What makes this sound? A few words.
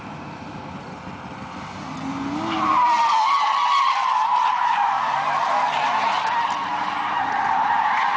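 tire squeal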